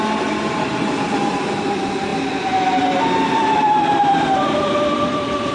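DB Class 425/426 electric multiple unit moving through the station, its traction converters whining in several tones over the rumble of the running gear. The tones slide slowly down, then switch abruptly to a new pitch pattern a little over three and a half seconds in.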